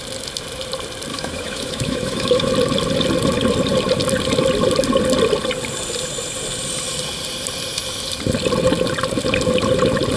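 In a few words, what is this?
scuba regulator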